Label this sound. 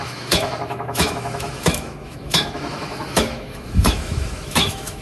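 knocking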